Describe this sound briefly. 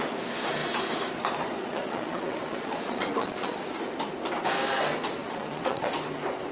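Subway station elevator's doors sliding open and closed, with clicks and rattles over a steady low hum.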